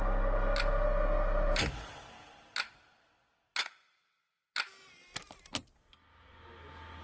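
A clock ticking once a second over a low sustained drone that stops with a hit about one and a half seconds in. The ticks carry on alone with a few quicker clicks, then a rising swell builds into a loud hit at the end.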